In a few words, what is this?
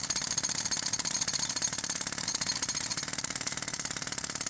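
jackhammer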